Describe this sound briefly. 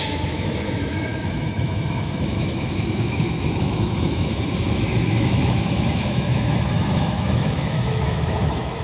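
MTR East Rail line MLR electric train pulling out of the station and accelerating away.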